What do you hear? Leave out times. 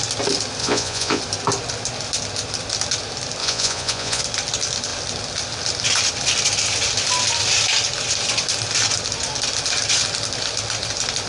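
Rice mixed with egg sizzling in hot oil in a small metal saucepan on a gas stove, while a wooden spatula scrapes and knocks against the pan as it is stirred.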